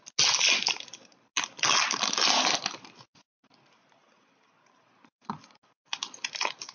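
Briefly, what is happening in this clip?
Trading-card pack wrappers being handled and torn open: repeated bursts of crinkling and crackling, with a couple of soft thumps on the table in between.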